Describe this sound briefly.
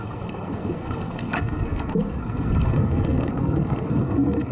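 Muffled underwater sound picked up through a camera's waterproof housing.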